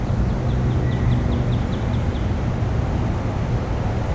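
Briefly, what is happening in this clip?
Outdoor ambience.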